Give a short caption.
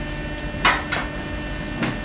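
Low steady electrical hum.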